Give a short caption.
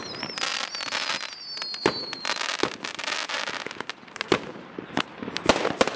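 Dominator "Fast and Furious" 1.4G consumer fireworks going off in a rapid volley: many sharp bangs of launches and bursts, with crackling between them.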